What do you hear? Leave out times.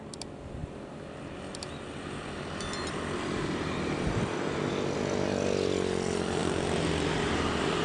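A diesel coach bus approaches and drives past.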